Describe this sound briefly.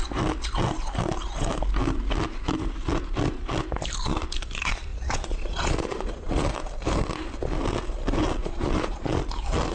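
Frozen ice being bitten and chewed close to a clip-on microphone.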